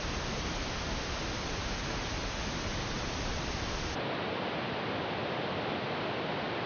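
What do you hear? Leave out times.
Pink noise from Logic Pro's Test Oscillator, a steady hiss.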